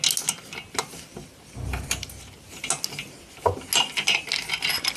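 Ratchet wrench with an 11 mm socket clicking in short, irregular bursts as it is fitted to and starts loosening the cylinder head nuts, with light metal taps of the tool on the engine.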